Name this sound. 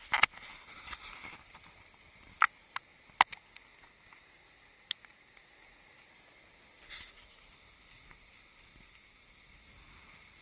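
wind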